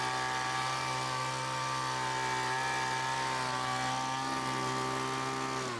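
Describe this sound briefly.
Two-stroke petrol leaf blower being pull-started.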